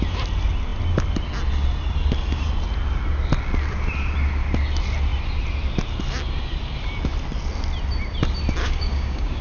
inside the pool, mariborski otok - white dots, walking
blue deepens with dark clouds below puddles, pink raincoat with white dots, who would imagine more disturbing creature in this greenish-scape ...